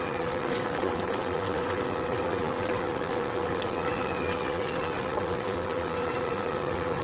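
Steady hum of an induction cooktop running under a pan of simmering curry, with a couple of light knocks as a wooden spatula stirs in the pan.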